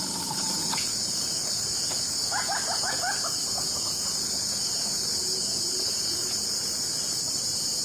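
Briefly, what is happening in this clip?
Steady high-pitched insect chorus.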